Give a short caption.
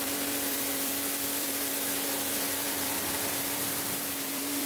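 Pressure washer spraying water over a car: a steady, loud hiss over a constant hum.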